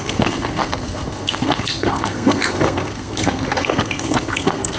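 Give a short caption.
Close-miked eating: a person biting into and chewing crunchy raw garlic cloves and shrimp coated in chili-oil sauce, with many sharp, irregular crunches throughout.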